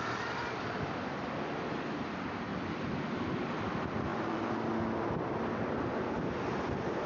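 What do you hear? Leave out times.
Steady road traffic: diesel lorries hauling tipper trailers and cars passing close by, engine and tyre noise blending together.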